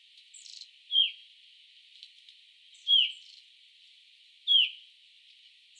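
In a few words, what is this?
chaffinch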